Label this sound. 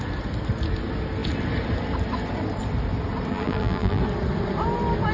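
chick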